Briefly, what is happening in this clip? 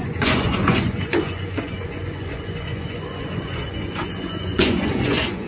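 Toilet paper log rewinder line running: a steady machine hum under a constant high whine.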